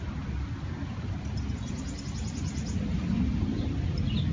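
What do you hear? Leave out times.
Backyard ambience: small birds giving short high chirps, with a few brief high buzzy trills, over a low steady rumble.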